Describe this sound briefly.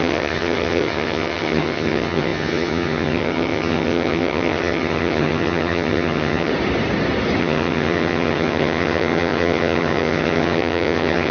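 Diesel-hauled freight train passing at speed.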